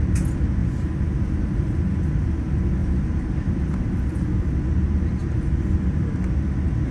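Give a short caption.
Steady low rumble of cabin noise inside a Boeing 787-9 taxiing after landing, with a faint steady tone and a few faint clicks.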